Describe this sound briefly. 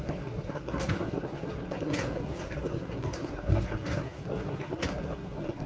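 Scattered light clicks and knocks of kitchen utensils and dishes being handled at a counter, with two duller thumps, over a steady low hum.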